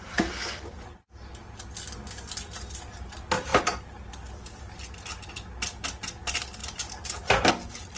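Kitchen scissors snipping open a small plastic sachet, with quick light clicks and crinkling of the packet. Two louder handling noises come about midway and near the end.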